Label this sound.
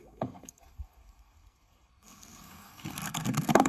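water splash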